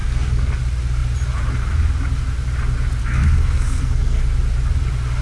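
Steady low rumble of a party fishing boat's engine running at idle.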